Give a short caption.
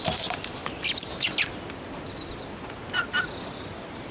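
Garden birds calling outdoors: scattered high chirps and a few quick runs of repeated high notes, over faint background noise.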